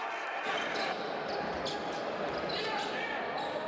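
Live basketball game sound in a large sports hall: a basketball bouncing on the hardwood court and several sharp knocks, over a steady murmur of crowd and player voices.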